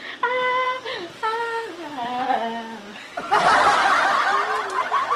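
A young woman laughing in drawn-out peals that step down in pitch. About three and a half seconds in, a loud hiss comes in, lasts about two and a half seconds with a voice under it, and cuts off suddenly.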